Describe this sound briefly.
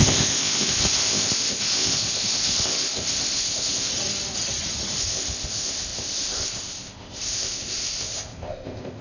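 Narrow-gauge steam locomotive 'Thomas Wicksteed' venting steam.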